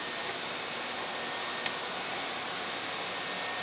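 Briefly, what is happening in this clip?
Steady hum and hiss of a powered-up Makino S56 CNC vertical machining center.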